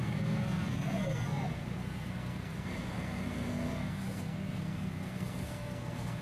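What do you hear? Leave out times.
1994 Mercedes-Benz O 405 G articulated bus under way, its diesel engine running with a steady drone.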